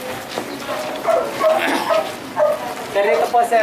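Indistinct voices of people talking, louder and choppier from about a second in.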